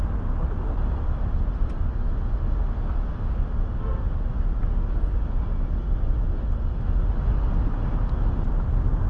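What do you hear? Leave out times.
Steady city street traffic noise, cars passing through a pedestrian crossing with a constant low rumble.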